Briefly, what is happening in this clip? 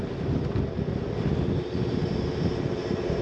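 Vehicle driving on an unsealed gravel road, its steady engine drone over a rough tyre rumble on the gravel, with wind buffeting the microphone.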